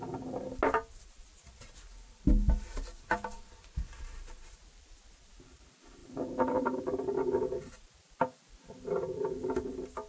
wood ball rolling on 2x4 friction
Wooden balls rolling on a 2x4 plank.